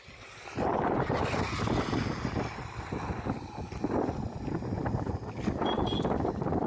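Wind buffeting the microphone, starting suddenly about half a second in and going on as a loud, uneven rumbling rush.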